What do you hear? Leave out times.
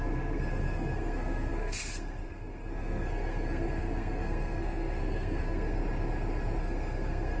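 EMD GP50 diesel-electric locomotive idling.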